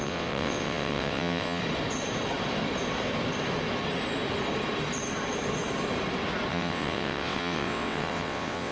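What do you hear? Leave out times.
Locomotive-hauled passenger train running along the platform, a steady rolling rumble of wheels on rail with short high-pitched wheel squeals repeating over most of its passage.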